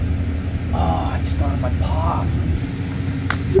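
A brief thud right at the start as a barefoot man lands a standing backflip on grass, over a steady low background hum. Faint, wavering high voice-like calls come about a second in, and near the end there is a loud voice whose pitch falls.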